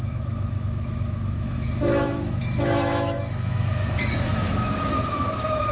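CSX freight train's diesel locomotives approaching and running past with a steady low rumble, sounding two short horn blasts about two seconds in. After the horn a steady whine rises over the rumble and sags slightly in pitch as the locomotives go by.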